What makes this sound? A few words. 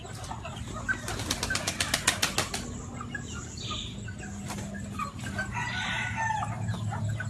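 pigeon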